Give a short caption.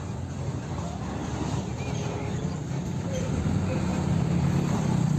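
Street traffic noise with a car carrier truck's engine running.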